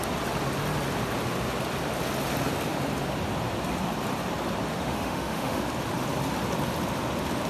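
Fast-flowing river water rushing steadily.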